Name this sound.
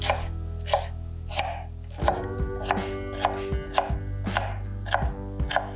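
knife chopping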